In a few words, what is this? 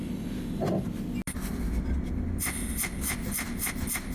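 spot welder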